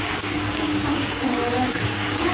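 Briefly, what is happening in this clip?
Folded msemen-style dough squares frying in hot oil in a frying pan: a steady sizzling hiss, with a few faint clicks.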